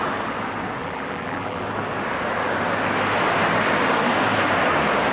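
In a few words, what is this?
road traffic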